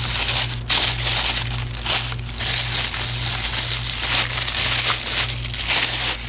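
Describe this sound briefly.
Clear plastic bag crinkling and rustling as a portable Bluetooth speaker is handled and slid out of it, with a couple of sharp knocks. A steady low hum runs underneath.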